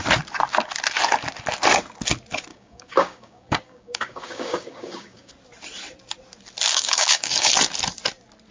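Hockey card pack wrappers being torn open and crinkled, in irregular crackly bursts with a few sharp clicks. The longest, loudest stretch of tearing comes about seven seconds in.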